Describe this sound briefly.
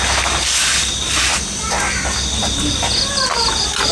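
Crickets chirping in a steady high trill, with scattered short scrapes and rustles of hands pressing sand and soil into a bonsai pot.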